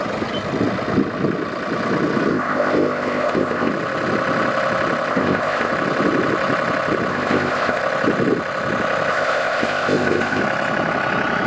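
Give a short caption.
John Deere 5075E 4x4 tractor's three-cylinder diesel engine running as the tractor is driven slowly, with a steady whine over the engine note.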